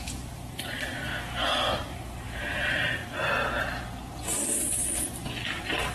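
Close-miked mouth sounds of a woman eating a sauced lobster tail: breaths and short hissy sucks. The loudest is a sharp slurp about four and a half seconds in, as she bites into the tail.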